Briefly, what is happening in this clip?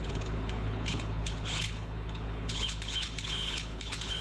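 Hand-held power drill running in spurts, its pitch rising and falling, with a few knocks from the work and a steady low hum throughout.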